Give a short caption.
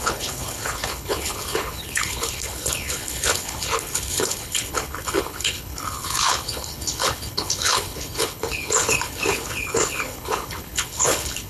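A person chewing and crunching raw vegetables and green papaya salad close to the microphone.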